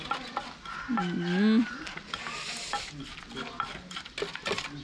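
Wooden pestle pounding and scraping in a clay mortar, irregular dull knocks two or three times a second, as fresh shrimp, ripe hog plum, fish sauce and herbs are pounded together. A brief voice sound comes in about a second in.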